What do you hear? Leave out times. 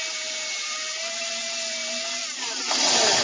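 Angle grinder with a wire wheel running at speed against a steel axe head, a steady high whine.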